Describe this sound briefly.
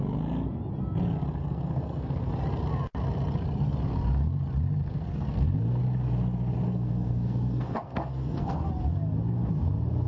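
Demolition derby compact car's engine revving up and down again and again as it maneuvers, heard from the hood-mounted camera.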